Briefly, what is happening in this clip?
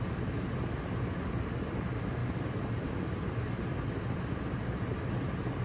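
Cabin noise of a Cirrus SF50 Vision Jet in flight, heard from the cockpit: a steady rush of air over the airframe with a low, even hum from its single turbofan engine.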